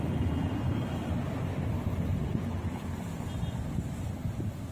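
Steady wind rush on the microphone from riding a bicycle, with road traffic underneath.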